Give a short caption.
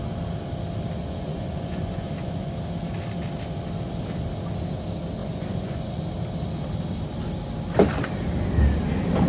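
Kawasaki C151 metro train's traction motor whine falling and fading out as the train slows, leaving a steady rumble and hum from the train.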